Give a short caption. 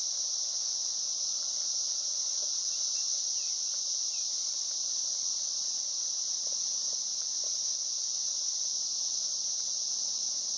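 A steady chorus of insects: one continuous, high-pitched drone that holds at the same level throughout, with a few faint ticks under it.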